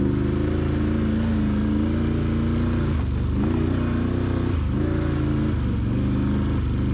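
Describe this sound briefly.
ATV engine running under way on a trail, its pitch rising and falling with the throttle, with a few brief knocks.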